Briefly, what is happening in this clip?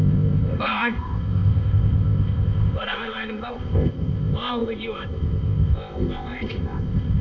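Street-market ambience: a steady low rumble.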